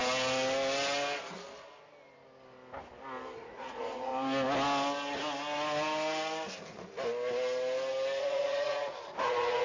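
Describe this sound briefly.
The 1995 McLaren F1 GTR's naturally aspirated 6.1-litre BMW S70/2 V12 at full throttle, its pitch climbing through each gear and dropping at the shifts and lifts, with several loud swells as the car goes by and a sharp drop in pitch as it passes.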